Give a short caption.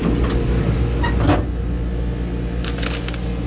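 Steady low hum from an open vending machine, with a crinkle of snack wrappers and short clicks as packets are handled and the bill acceptor is reached into.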